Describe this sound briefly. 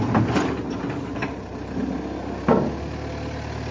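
Sumitomo hydraulic excavator's diesel engine running steadily.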